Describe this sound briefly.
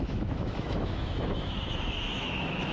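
Go-kart driving at speed, heard from the onboard camera: the kart's motor running steadily with wind buffeting the microphone.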